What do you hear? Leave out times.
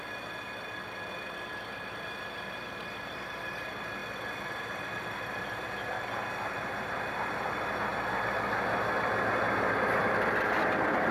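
A GM G22W two-stroke diesel locomotive sounds two short horn blasts.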